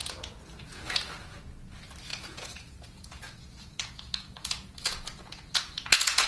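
Reciprocating saw blade being worked out of its packaging by hand: crinkling and rustling with scattered sharp clicks, the loudest cluster about five and a half seconds in.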